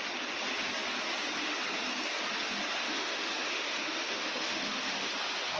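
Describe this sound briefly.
Water gushing steadily out of a horizontal side bore into an open well, a continuous even splashing rush: the bore has struck water.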